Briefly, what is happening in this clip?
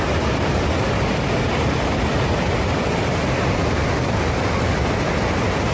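Steady rushing roar of a fast mountain river, continuous and even in loudness.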